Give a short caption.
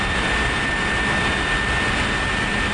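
Steady, loud machinery noise of a ship's engine room: a continuous rushing roar with a steady high whine over it.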